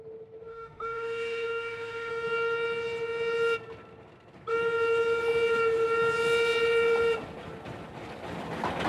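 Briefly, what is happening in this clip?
Narrow-gauge steam locomotive's whistle blown in two long, steady blasts.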